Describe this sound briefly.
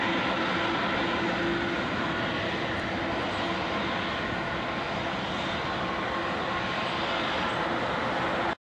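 An Airbus A321-231's two IAE V2500 turbofans running at taxi power.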